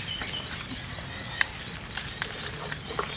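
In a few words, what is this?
mortar and pestle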